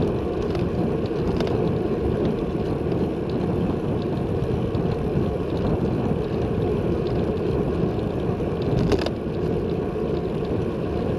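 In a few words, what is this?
wind noise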